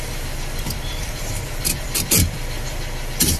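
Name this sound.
metal knocking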